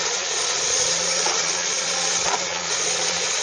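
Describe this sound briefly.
Fiberpac 370B brash baler working on a Ponsse forwarder: the diesel engine and hydraulics run steadily under load with a wavering whine, while brash cracks and snaps sharply now and then as it is compressed into bundles.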